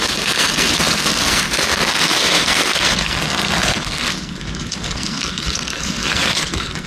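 Dense crinkling and crackling rustle with many small sharp snaps, loudest around the middle and quieter toward the end.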